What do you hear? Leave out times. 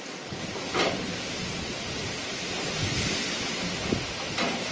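Heavy rain pouring steadily in a hurricane, with a few brief louder swishes.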